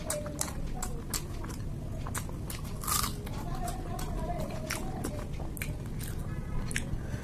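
Close-up eating sounds: a person chewing a mouthful of rice and mocha chingri (banana-flower and prawn curry), with many soft, irregular mouth clicks and one louder click about two and a half seconds in. Fingers mixing rice on a glass plate add faint ticks.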